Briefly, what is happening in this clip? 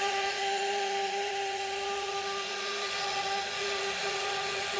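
CNC router spindle running with a steady whine while its small bit carves a relief pattern into a wooden board, over the noise of the cut wood.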